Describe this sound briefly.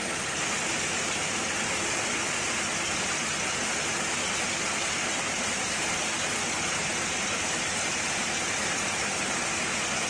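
Sawmill band saw running, its blade cutting lengthwise through a bayur log: a steady, loud, even mix of machine drone and sawing noise that does not let up.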